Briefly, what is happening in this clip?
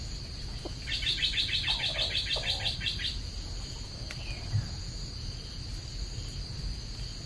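Steady high-pitched drone of forest insects with scattered short falling bird chirps.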